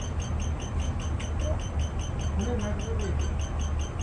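Regular high-pitched chirping, about four chirps a second, over a steady low hum, with a faint voice briefly near the middle.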